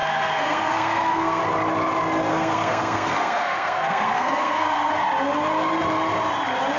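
Classic rally car doing donuts on tarmac: its engine revs up and down again and again over continuous tyre screech.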